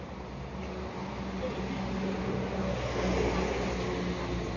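A motor vehicle's engine passing close by, its hum building to a peak about halfway through and then fading.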